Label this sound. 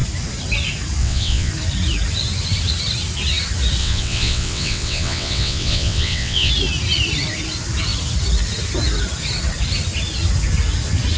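bird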